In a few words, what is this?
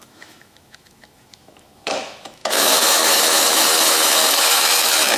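power drill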